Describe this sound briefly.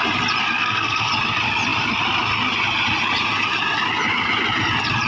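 Mahindra tractor diesel engines running steadily.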